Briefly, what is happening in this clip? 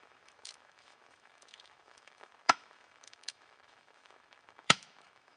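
Small kindling fire of dry sticks catching and burning with a steady crackling hiss.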